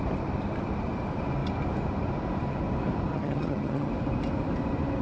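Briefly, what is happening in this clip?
Class 08 diesel shunter's English Electric six-cylinder engine working as it pushes a Peak locomotive along the track.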